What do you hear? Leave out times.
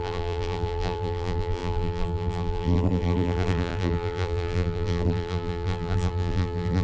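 Yacht's hydraulic anchor system running with a steady whine and a low rumble, while the anchor is being set. Wind rumbles on the microphone.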